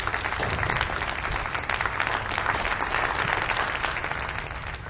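Applause: a dense patter of many hands clapping, tapering off slowly toward the end.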